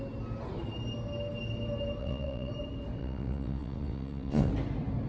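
R160 subway train braking into the station, with the rumble of the cars and steady high squealing tones from wheels and brakes. About four seconds in there is a short, loud burst of noise as the train comes nearly to a stop.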